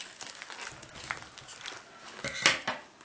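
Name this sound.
foam packing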